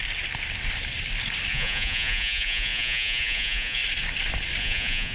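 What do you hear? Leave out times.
Skis hissing and scraping over packed snow in a continuous run, growing louder and fading again several times, with a low steady rumble beneath.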